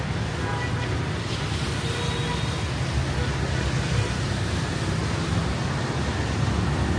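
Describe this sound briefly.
Steady city street traffic: motorbikes and cars running past on a wet road, with voices of people nearby mixed in.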